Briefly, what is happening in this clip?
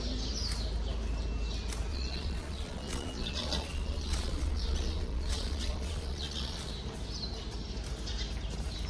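Birds chirping and calling repeatedly, short high calls one after another, over a steady low rumble.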